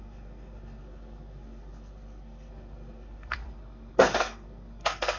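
A steady low electrical hum, with a faint click a little past halfway. A loud hissy burst follows, then two shorter ones close together near the end.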